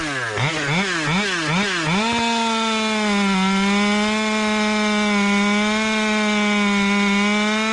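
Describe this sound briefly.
Husqvarna T540 XP Mark III top-handle two-stroke chainsaw cutting through dry ash at a steady full-throttle note.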